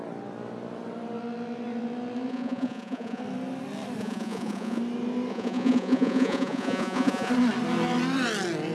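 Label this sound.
racing engine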